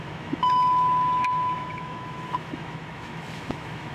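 A single steady radio tone, about two seconds long, sounding on a fire dispatch channel between transmissions over radio hiss and a low hum. A couple of faint clicks follow.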